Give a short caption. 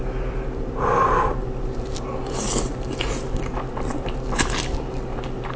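Close-miked chewing of instant noodles.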